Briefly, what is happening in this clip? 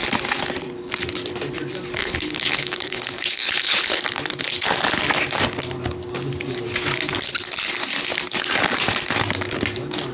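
Foil Pokémon booster pack wrappers being torn open and crinkled by hand, one pack after another, in repeated bursts of crackling, over a faint steady hum.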